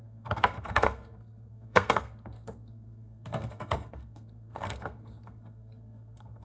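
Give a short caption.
Manual can opener being worked around the rim of a can, in short bursts of metallic clicking and scraping spaced irregularly.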